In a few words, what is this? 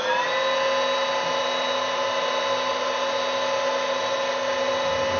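router spindle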